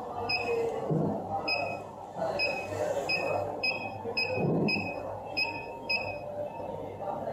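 Keypad beeps from a Balaji BBP billing machine: about ten short, high, identical beeps at uneven intervals as the scroll key is pressed over and over to step through the stored header and footer lines.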